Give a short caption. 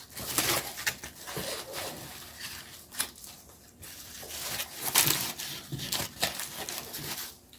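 Foil-lined paper sandwich wrappers being unfolded and torn open by hand.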